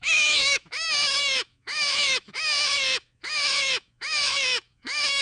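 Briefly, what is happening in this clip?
Hare crying.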